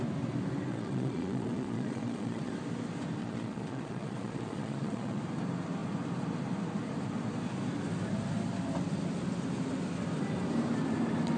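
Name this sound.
truck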